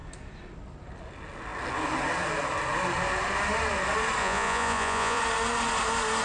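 Zip-line trolley rolling along the steel cable toward the platform, a whirring hum with a wavering pitch that swells about one and a half seconds in and then holds steady.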